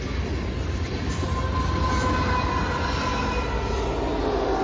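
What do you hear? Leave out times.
Loaded coal gondola cars rolling past on the rails: a heavy steady rumble and clatter of wheels.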